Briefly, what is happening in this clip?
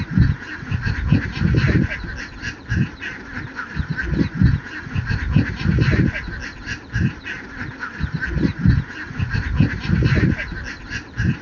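A large flock of domestic ducks quacking, many calls overlapping into a continuous din with no break.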